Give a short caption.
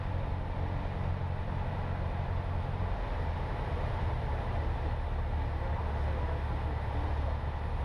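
Piston engine and propeller of a single-engine light airplane droning loudly in the cabin as it comes in to land.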